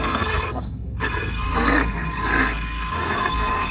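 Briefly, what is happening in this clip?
Electric motor and drivetrain of a scale RC rock crawler whining as it creeps up rock, several steady high tones over a low grinding rumble.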